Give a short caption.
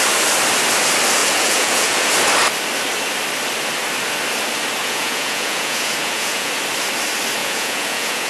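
Loud, steady rushing hum of a cathode-ray-tube factory hall, from air handling and running production machinery.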